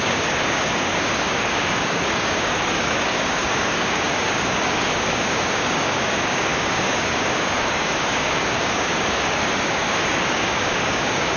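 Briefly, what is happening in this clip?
Steady rushing airflow noise over an exterior camera on the wing of a light propeller aircraft in flight, even and unchanging, with no distinct engine note standing out.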